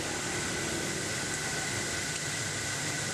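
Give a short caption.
Gas wok burner running at full flame, a steady rushing noise with a faint high whistle, under a wok of shrimp frying in oil.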